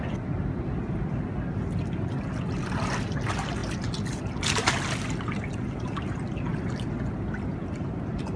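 Hot tub water churning steadily from the jets, with a few splashes from a child moving in the water, the strongest about four and a half seconds in and again near the end.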